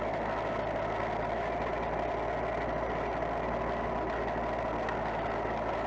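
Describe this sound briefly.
Small lawn tractor engine running steadily as the tractor is driven, heard close up from on board.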